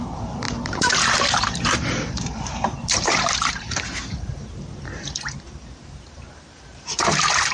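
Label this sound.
water splash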